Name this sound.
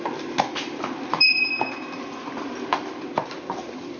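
horse hooves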